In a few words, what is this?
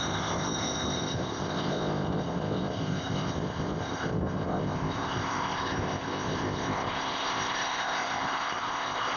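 fire truck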